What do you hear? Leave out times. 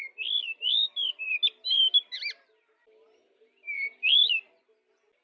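Male pied bushchat (decu) singing.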